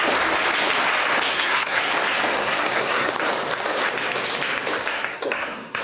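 Audience applauding: the clapping starts at once and dies away near the end.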